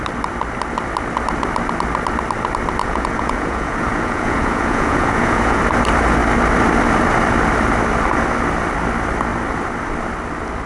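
A vehicle passing by, its noise swelling to a peak and fading over several seconds. Before it, a rapid run of about twenty short high chirps, some seven a second, lasting about three seconds.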